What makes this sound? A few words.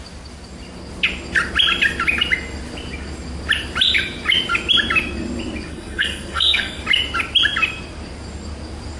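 songbird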